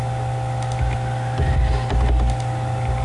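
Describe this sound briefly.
Steady electrical hum.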